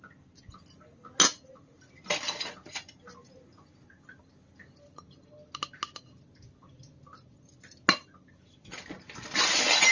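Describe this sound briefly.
Miniature stainless steel toy utensils being handled and set down on a wooden table.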